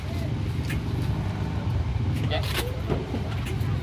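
Busy market ambience: a steady low rumble with faint voices in the background and a few brief clicks.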